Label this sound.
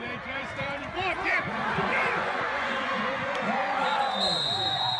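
crowd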